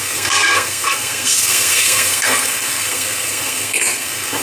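Wet green paste sizzling in hot oil in a metal kadai, with water just added, broken by several short scrapes of a metal spatula against the pan.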